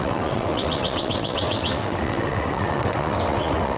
水上巷, 桃米里 Puli Township - early morning
Morning in the mountains, Bird sounds, Traffic Sound, raindrop
Zoom H2n MS+XY
21 April, 05:08